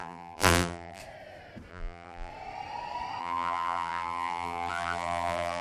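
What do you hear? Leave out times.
Police siren wailing.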